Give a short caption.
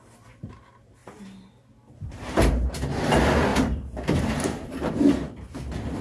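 Household handling noises.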